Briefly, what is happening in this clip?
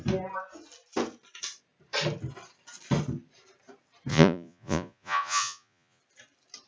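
Irregular knocks, clinks and rustles of a metal trading-card tin and foil card packs being handled on a glass-topped table, with a pack wrapper being torn open.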